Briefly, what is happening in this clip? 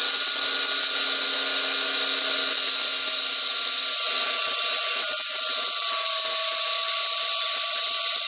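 Drill press driving a spindle into a clamped wooden board to make friction char.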